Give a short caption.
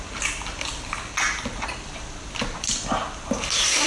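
Close-up eating sounds from a cooked lobster claw: wet slurping and sucking of the meat and sauce, with many sharp clicks of the shell and chewing.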